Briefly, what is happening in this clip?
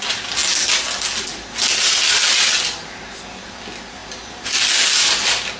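Handling a wristwatch and its small box while unpacking it.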